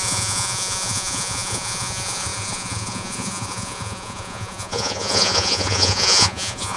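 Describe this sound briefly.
A thin stream of gasoline squirted from a squeeze bottle into the cylinder bores of a slant-six engine block with the head off, splashing and pooling on the piston tops as each cylinder is filled for a liquid leak test of the rings.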